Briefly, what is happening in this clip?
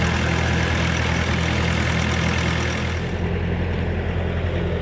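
Bobcat S590 skid steer's diesel engine running steadily.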